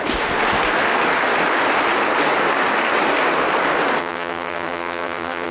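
Audience applauding: dense clapping that starts about a third of half a second in and then holds steady.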